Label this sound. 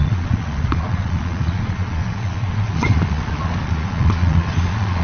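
tennis ball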